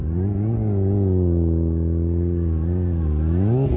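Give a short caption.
Motorcycle engine sound during wheelie stunts.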